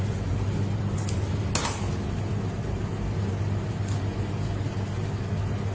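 Steady low electrical hum from a mains-powered appliance or motor, with a brief rustle about one and a half seconds in and again near the end.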